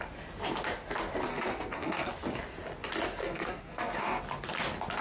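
Rummaging through a makeup bag: irregular light clicks, knocks and clatter of small makeup containers and brushes being moved about.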